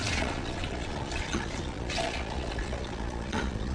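Beef broth being poured from a cup into a Ninja blender jar full of dried chiles, a steady pour of liquid with two short knocks.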